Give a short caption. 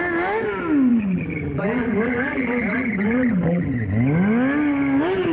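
Sport motorcycle engine revving up and down again and again during stunt riding, its pitch swinging rapidly.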